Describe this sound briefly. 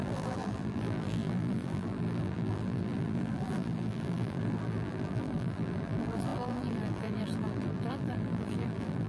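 Steady road noise of a car driving at speed, heard inside the cabin: tyre and engine rumble.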